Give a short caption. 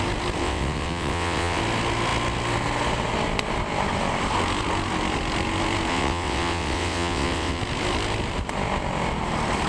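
Racing kart's Briggs & Stratton World Formula single-cylinder four-stroke engine under hard racing use, heard from the driver's helmet. The engine pitch climbs and drops repeatedly as the driver accelerates out of corners and lifts or brakes into them.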